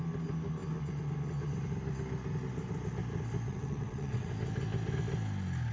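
1976 Yamaha GS340 snowmobile's two-stroke engine running at a steady speed while riding. Near the end its pitch falls as the sled slows to a stop.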